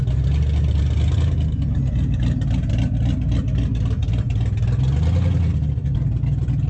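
Dodge Challenger's 340 Six Pack small-block V8, fitted with a performance cam, running at idle, its pitch rising briefly about five seconds in.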